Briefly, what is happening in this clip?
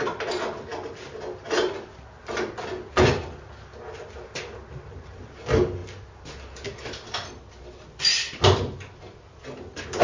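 Sheet-metal scuttle panel of a VW T25/T3 bus being rocked and pulled free by hand after its seams and spot welds were cut: irregular metallic knocks, clatters and scrapes, with the loudest knocks spread through.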